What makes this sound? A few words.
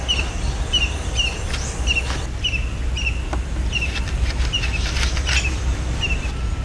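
bird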